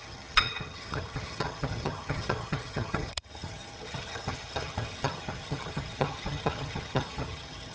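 Wooden spoon stirring and scraping thick semolina halwa in a pan, quick strokes several a second over a light sizzle of the ghee, with a sharp clack about half a second in. The milk has cooked off and the ghee is separating: the halwa is nearly done.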